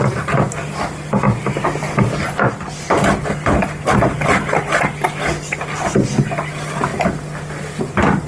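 Metal spoon scraping and knocking against the inside of a wooden mortar, clearing out ground spice paste in a run of irregular scrapes and taps.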